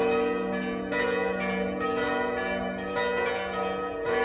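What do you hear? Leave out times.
Full peal of four church bells, Oberascher post-war bells tuned g', b', d'', e'' and out of tune, swinging with overlapping strokes and long ringing tones.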